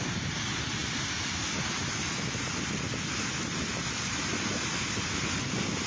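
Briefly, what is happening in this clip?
Muddy floodwater pouring over a full dam's concrete spillway and crashing into the spray below: a steady, loud rush of water.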